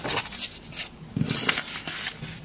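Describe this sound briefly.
Paper envelopes rustling and sliding against one another as a stack of handmade paper envelopes is leafed through by hand, with soft irregular rustles and light taps.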